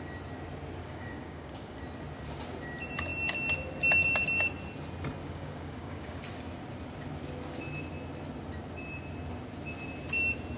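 Hitachi ATM at work while a card is processed: a steady low machine hum, a few mechanical clicks about three seconds in, then a high beep of about half a second and several shorter, fainter beeps later on.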